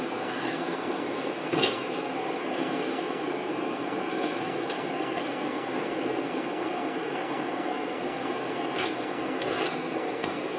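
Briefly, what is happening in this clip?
Home-built turbocharger gas turbine engine running with a loud, steady roar.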